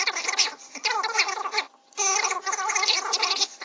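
A voice talking, sped up so that it sounds high-pitched and garbled, with short pauses.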